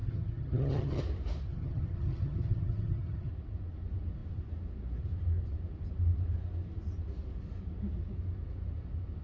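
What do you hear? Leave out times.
Inside an NJ Transit Multilevel passenger coach running at speed: a steady deep rumble of wheels on rail, with short surges of louder rattling noise coming and going through the first two-thirds.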